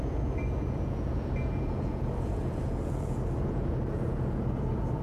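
Steady low rumble of HO scale model trains running on a large layout, with room noise. A short high beep sounds twice, about a second apart, in the first two seconds.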